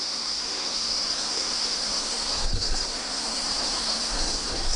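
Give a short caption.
Steady, high-pitched insect chorus droning evenly in the bush.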